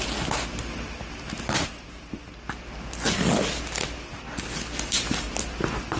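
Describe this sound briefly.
Hands working at a shipping package to get it open.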